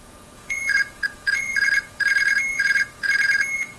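Arduino-based blue box playing the IMTS mobile-telephone access sequence through a small speaker: a short seizure tone, then the guard tone, then the ANI number sent as bursts of rapid pulses that alternate between two tones, at 20 pulses a second. This is the signalling used to seize an idle IMTS channel and get a dial tone billed to another subscriber's number.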